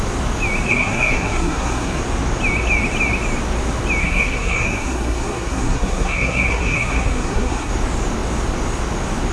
Soundscapes > Urban
AMBSubn-Summer Predawn on coastal island residential street, AC Hum, crickets, birds, distant traffic, 445AM QCF Gulf Shores Alabama Zoom F3 with Rode M5
Early Morning on residential street, coastal Alabama island, AC Hum, crickets, birds, distant passing traffic, 4:45AM
birds, birdsong, crickets, field-recording, morning, neighborhood, predawn, residential, summer